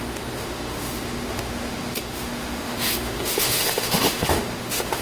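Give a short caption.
Scattered rustles, light knocks and one sharp click of the camera being handled, carried and set down, over a steady low room hum.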